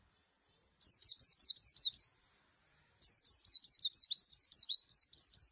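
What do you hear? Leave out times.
White-eye (pleci) singing in repeated bouts of rapid, high twittering.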